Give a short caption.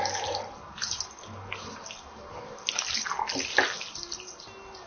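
Squid ink spaghetti being tossed and stirred in a plate with wooden chopsticks: wet, sticky noodle sounds with many small clicks of wood on the plate, and a few louder bursts of mixing.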